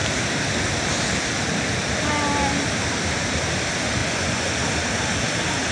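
Steady outdoor background noise, an even hiss, with a faint short tonal sound about two seconds in.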